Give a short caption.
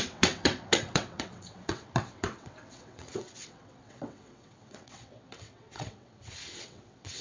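Hands handling plastic slime tubs and slime on a paper sheet.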